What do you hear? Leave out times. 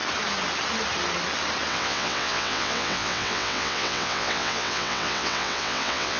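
Steady rain falling on a surface: an even hiss with scattered drop ticks.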